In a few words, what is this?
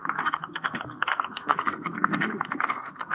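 grass rustling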